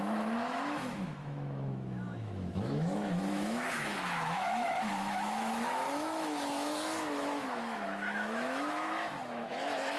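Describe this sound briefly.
A Nissan S13 drifting.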